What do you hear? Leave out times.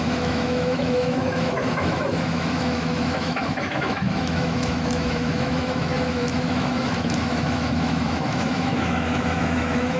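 A steady engine sound idling at an even pitch with no revving, and a few faint clicks over it.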